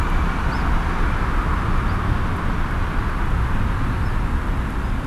Vilvorde, Belgique - Highway overpass
The famous highway overpass called 'viaduc de Vilvorde' or 'viaduct van vilvoorde'. Recorded below the bridge, it's a very-very-very depressive place, especially by winter.